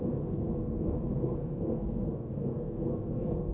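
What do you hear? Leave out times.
Steady wind rumble buffeting the microphone of a bicycle-mounted camera on a fast downhill run, mixed with tyre noise on the asphalt.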